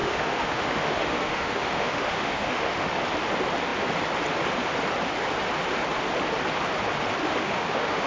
豐原里, Taitung City - irrigation waterways
Farmland irrigation waterways, The sound of water
Zoom H2n MS + XY